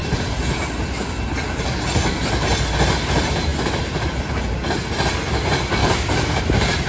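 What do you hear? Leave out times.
Freight train tank cars rolling past at low speed, their wheels rumbling on the rails as the train gets under way again after a stop. The rumble grows gradually louder as the train picks up speed.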